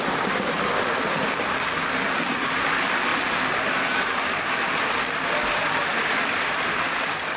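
H0-scale model passenger train running past on the layout track, a steady rolling rumble of small metal wheels on the rails.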